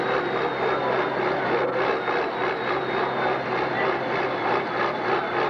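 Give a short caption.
Farm stock pulling tractor's diesel engine running at the sled hook-up without moving, steady and loud, with a regular pulsing beat and a steady high whine over it.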